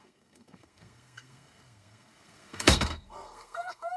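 Rear bench seat of a VW Transporter camper being folded down into a bed: quiet rubbing and handling sounds, then one loud thunk about three seconds in as the seat drops flat.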